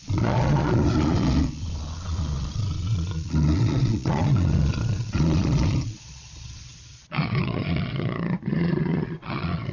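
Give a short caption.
Big cat roaring and growling: a string of separate recordings joined with abrupt cuts.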